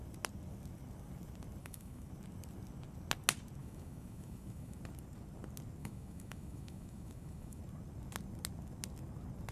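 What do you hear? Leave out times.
Wood fire burning in a fireplace: a steady low rush of flame under irregular sharp crackles and pops from the burning logs, with a few louder snaps scattered through.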